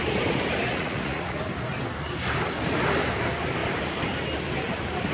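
Sea surf washing onto a beach: a steady rush of waves that swells a little about halfway through.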